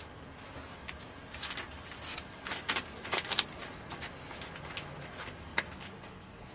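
Sheet of paper crinkling and rustling as it is pressed and dragged across a spray-painted board. The soft, irregular crackles come in a brief cluster about two and a half seconds in, and there is one sharper click near the end.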